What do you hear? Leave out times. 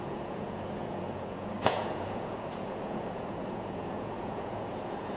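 TIG welder tack-welding steel A-arm tubing: a steady hiss and hum of the arc and machine, broken by several sharp metallic clicks and clanks.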